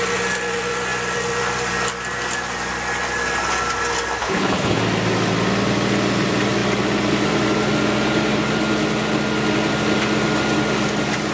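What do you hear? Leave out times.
Tractor engine running steadily while pulling a bean knife cutter.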